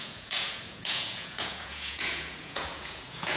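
Footsteps climbing hard stone stairs, about two steps a second, each step a sharp knock that echoes in a bare stairwell.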